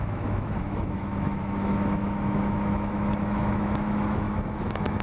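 Yamaha Tracer 9's three-cylinder engine running at a steady cruising speed, with wind rushing over the helmet-mounted microphone. A few short clicks come near the end.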